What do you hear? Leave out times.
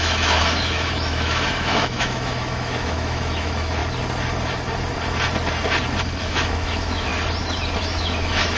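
Handheld gas torch flame hissing steadily as it heats the spine of a carbon-steel knife blade to draw a differential temper, with a low steady hum underneath.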